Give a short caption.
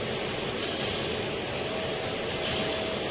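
Steady rush and hum of running air-conditioning and ventilation machinery, with a faint steady whine that drops out and returns several times. A few light taps and knocks come through, from handling the drain pipe.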